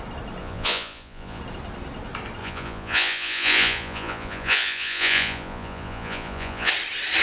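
Cordless drill/driver backing small Torx bolts out of a 5L40E automatic transmission's valve body in short bursts: a sharp click, then a brief whir, four times about two seconds apart.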